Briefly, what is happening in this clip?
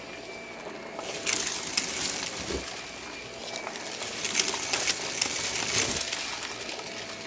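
Shark upright vacuum cleaner running on carpet.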